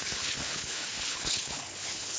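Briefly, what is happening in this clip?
Compressed-air blow gun hissing steadily as it blows over an engine bay.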